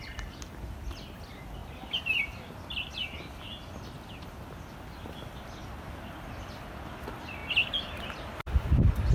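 Scattered faint bird chirps and short calls over a quiet open-air background. About eight and a half seconds in, a louder, uneven low rumble begins: wind buffeting the microphone.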